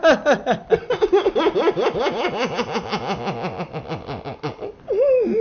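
A man laughing hard in a long run of quick repeated pulses, ending in a drawn-out wavering vocal sound near the end.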